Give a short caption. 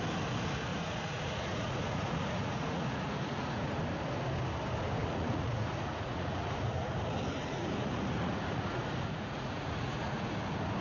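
Loud, steady jet noise from a group of KAI T-50B jet trainers, each driven by a single afterburning turbofan, running at high power.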